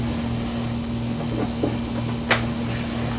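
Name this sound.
machine hum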